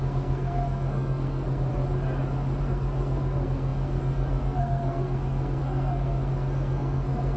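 Passenger train running, heard from inside the carriage: a steady low drone with a fast, even pulse. A few faint short voice-like sounds rise above it now and then.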